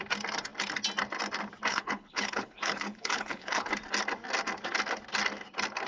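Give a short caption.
Socket ratchet clicking rapidly and steadily as a nut is run up onto a driving-light mounting bolt.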